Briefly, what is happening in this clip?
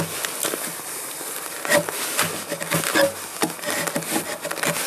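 Hand axe and chisel cutting a dovetail notch in a log: irregular sharp chops and knocks with wood scraping between them.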